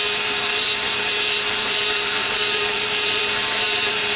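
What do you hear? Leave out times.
Dremel flex-shaft tool post grinder with a 60-grit stone grinding the inside bore of an ER32 collet chuck as the lathe turns it: a steady, high grinding hiss with a constant hum underneath.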